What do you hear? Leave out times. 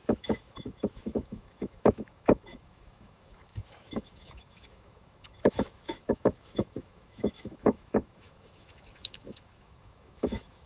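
Hands breading rolled toast, dipping it in beaten egg and pressing it into a bowl of coarse homemade breadcrumbs: short crunchy crackles and soft taps that come in clusters, with quiet gaps between.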